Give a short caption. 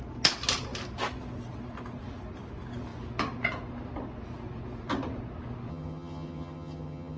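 Flux-core wire welder laying short stitch welds to fill a small hole in sheet steel with a copper backer behind it.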